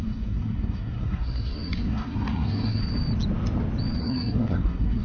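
Wind buffeting the microphone over a boat's steady engine hum on open water. Four short, flat, high-pitched squeals sound about a second apart.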